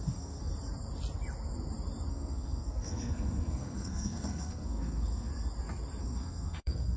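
A steady, high-pitched chorus of insects chirring in the surrounding vegetation.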